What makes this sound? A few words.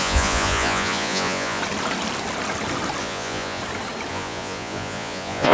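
creek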